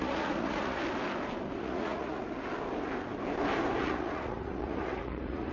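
Lockheed L-1011 TriStar's three turbofan jet engines running steadily as the airliner flies low on final approach to land, swelling slightly about four seconds in.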